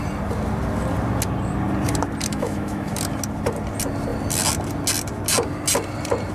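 A screw being driven into the tail-light mounting with a screwdriver. From about halfway in there are short scraping rasps at about three a second, over a steady low hum.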